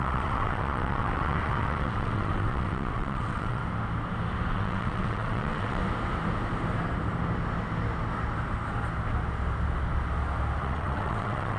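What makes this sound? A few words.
traffic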